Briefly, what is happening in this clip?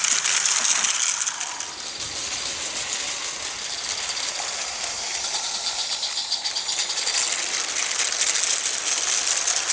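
A garden-railway train running past: the small locomotive and its wooden wagons clatter and rattle along the track, growing louder as it draws near and easing off as it moves away.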